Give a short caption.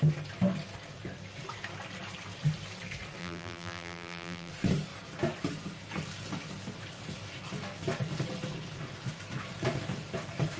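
Water from a kitchen tap running into a stainless steel sink and splashing over pork pieces being rinsed by hand and in a metal colander, with occasional short knocks and clinks.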